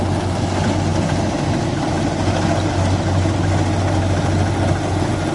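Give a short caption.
Kubota DC-68G rice combine harvester running steadily while cutting and threshing rice, its diesel engine holding a constant low hum under the machinery noise.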